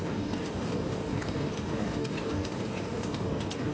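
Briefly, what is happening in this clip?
Mount Washington Cog Railway train riding the steep rack track: a steady, loud running rumble with a rapid, irregular clatter of clicks and clanks from the wheels and cog gear on the rails.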